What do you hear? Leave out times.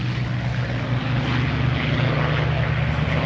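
Rolls-Royce Merlin V12 engines of Supermarine Spitfires flying low past as a steady deep propeller-engine drone.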